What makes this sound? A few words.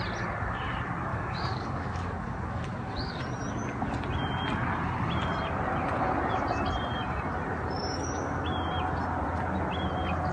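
bird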